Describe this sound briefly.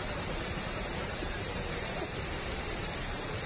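Water gushing and spraying out of a burst 72-inch municipal water main, a steady, unbroken rush.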